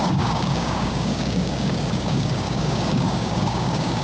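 Steady low rumbling background noise with a faint low hum underneath and no distinct sounds standing out.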